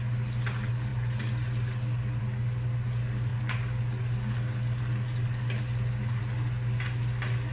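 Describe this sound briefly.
Moringa pods and vegetables sizzling in sauce in a nonstick frying pan while a spatula stirs them, with occasional clicks and scrapes of the spatula against the pan. A steady low hum runs underneath and is the loudest sound throughout.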